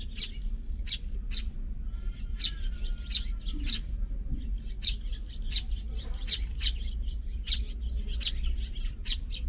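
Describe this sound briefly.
Eurasian tree sparrows chirping.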